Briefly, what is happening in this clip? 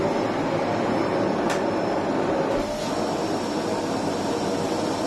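Electrolux Precision bagless upright vacuum cleaner running steadily while being pushed back and forth over a thick rug, with a steady high motor whine.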